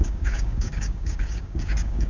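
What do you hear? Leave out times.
Marker pen writing on flip-chart paper: a quick run of short, scratchy strokes as the words are written.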